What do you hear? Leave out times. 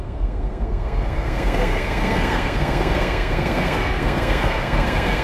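Deep, steady mechanical rumble.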